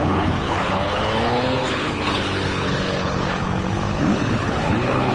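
Kawasaki Ninja 400's parallel-twin engine revving up and down under the rider's throttle. The pitch falls and rises several times and holds steady for a couple of seconds in the middle.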